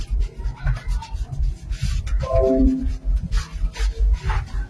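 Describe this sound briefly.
Hands scrubbing shampoo lather into a wet dog's coat: quick, irregular rubbing strokes.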